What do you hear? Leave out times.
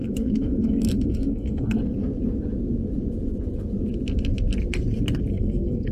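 A cat chewing dry kibble, a rapid, irregular run of small crunches and clicks.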